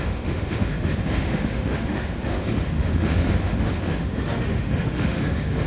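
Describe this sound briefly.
Wagons of a steel freight train rolling past at close range, their wheels clattering over the rail joints in a steady run of clicks.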